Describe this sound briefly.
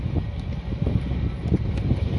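JR freight train approaching behind an electric locomotive.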